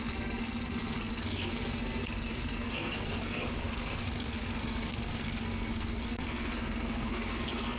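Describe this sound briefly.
Engine of a JCB earthmover running steadily while it breaks rock for the road, with a few short sharp knocks.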